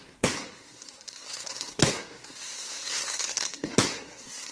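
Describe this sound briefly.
Aerial fireworks going off.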